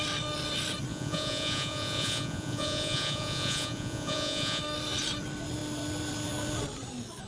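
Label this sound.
CNC router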